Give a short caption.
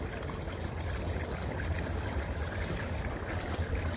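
Wind rumbling on the microphone: a steady low rumble with a faint hiss above it.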